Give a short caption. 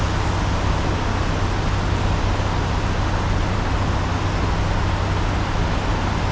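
Steady road noise of a car driving on wet roads in the rain.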